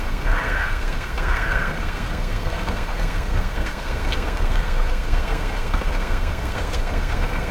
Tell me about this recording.
It's 5.30am and the pigeons are gone leaving the crows in charge this morning who are probably in the apple tree 20 paces away sheltering from this shower of rain. MixPre 6 II with 2 x Sennheiser MKH 8020s well inside the garage door.